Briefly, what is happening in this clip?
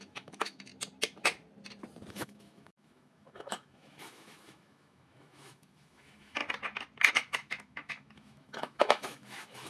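Small metal hardware being handled and fitted.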